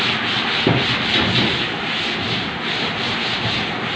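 A chalkboard being wiped clean with an eraser, a steady rubbing sound of the eraser strokes across the board.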